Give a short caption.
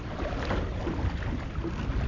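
Musto Skiff dinghy under sail in a breeze: water rushing and slapping along the hull, with wind buffeting the microphone.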